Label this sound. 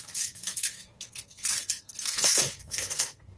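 rope cutting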